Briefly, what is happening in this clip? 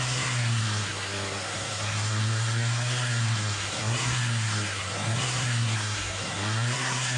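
A 2014 VW Caddy Maxi's 1.2-litre turbo petrol four-cylinder revved repeatedly while parked, heard from inside the cabin.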